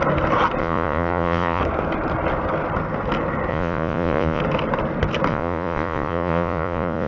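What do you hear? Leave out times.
O gauge three-rail model train running, heard from on board: a steady rolling rumble and clatter of wheels on track, with frequent sharp clicks.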